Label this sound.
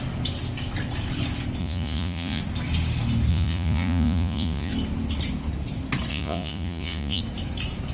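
deep frying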